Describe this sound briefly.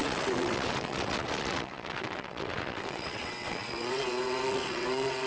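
Kawasaki KDX 80 two-stroke single-cylinder engine running while the dirt bike is ridden, its pitch shifting and breaking with throttle and gear changes.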